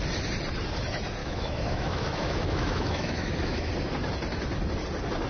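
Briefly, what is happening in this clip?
Train rolling past close by, its wheels clattering and banging over a really bad spot in the track.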